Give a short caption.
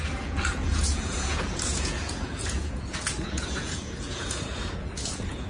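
Popcorn rustling and crunching in faint, irregular crackles as handfuls are scooped from plates and chewed.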